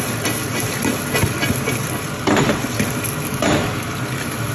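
Popcorn being shaken and stirred in a lidded frypan on high heat: a steady hiss from the hot pan, with about five sharp knocks and pops from the kernels, pan and glass lid, the two loudest past the middle.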